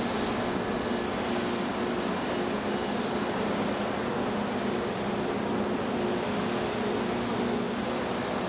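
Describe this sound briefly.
Steady droning hum from a berthed ferry's engines and machinery, with a few steady low tones and no change throughout.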